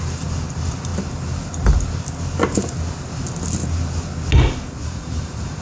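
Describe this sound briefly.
Steel torque-amplifier parts from a Farmall 300 being handled on a workbench.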